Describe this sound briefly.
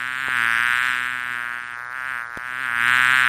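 Bee buzzing.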